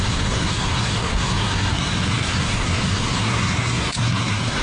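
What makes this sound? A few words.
wind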